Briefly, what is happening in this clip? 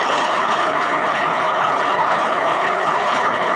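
Simulated diesel engine sound from a radio-controlled Mercedes-Benz Actros model truck's sound module, running steadily at a low idle as the truck rolls slowly along.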